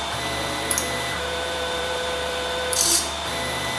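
Prusa i3 3D printer running its auto bed leveling routine: the stepper motors whine at several pitches that switch as the probe is moved between points. A short hiss comes right at the start and again about three seconds in, over a steady low hum.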